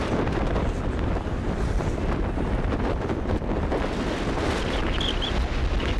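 Force 6 wind buffeting the microphone aboard a sailboat, loud and steady, over the sound of choppy sea.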